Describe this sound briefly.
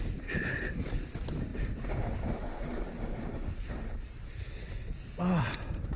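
Mountain bike running fast down a dry dirt trail, heard from a camera mounted on the rider. Continuous tyre rumble and bike rattle over bumps are mixed with wind on the microphone.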